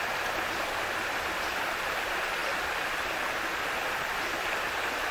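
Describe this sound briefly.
Small waterfall: stream water pouring over a low rock ledge, a steady rushing splash with no pauses or changes.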